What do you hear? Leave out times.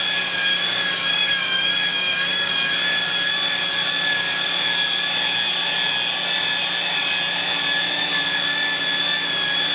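Makita electric rotary polisher running at steady speed with an even whine, its wool pad rubbing across a solid surface countertop as the surface is polished to a gloss.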